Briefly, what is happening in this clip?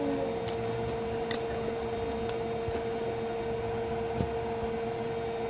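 Steady mechanical hum with a strong even tone from workbench equipment running, with a few faint clicks of small tools.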